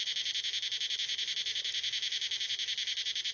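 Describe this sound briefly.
Cicada singing in the treetops: a loud, continuous high buzz.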